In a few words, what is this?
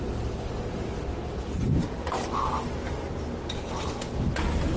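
handling noise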